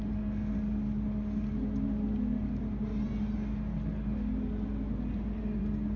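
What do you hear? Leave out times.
The cruise ship Michigan's engines running steadily under way, heard from its deck as an even drone with a constant low hum.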